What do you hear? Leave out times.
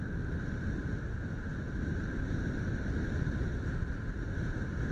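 Motorcycle riding steadily along a road, heavy wind rush on the mounted camera's microphone over the running engine, with a steady high whine.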